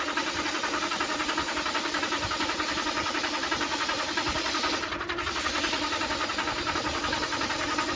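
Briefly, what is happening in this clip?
Electric wood lathe running steadily with a coconut palm wood turning spinning on it, its motor humming under the hiss of sandpaper held against the spinning wood.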